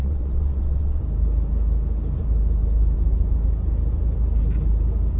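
Steady low rumble of a car heard from inside the cabin: engine and road noise while driving.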